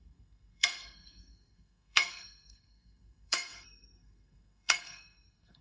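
A saucepan tapped with a kitchen utensil, four single strikes about a second and a half apart, each ringing briefly like a metal bell.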